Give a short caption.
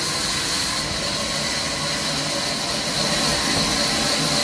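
Sawmill band saw running and ripping a log into planks: a steady machine drone with a high hiss of the blade cutting through the wood.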